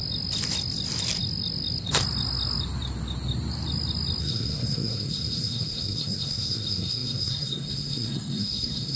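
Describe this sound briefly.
Crickets calling.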